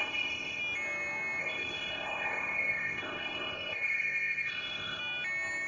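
Two-tone German police siren (Martinshorn) on a BMW 5 Series Touring patrol car, alternating between a high and a low tone about every three-quarters of a second.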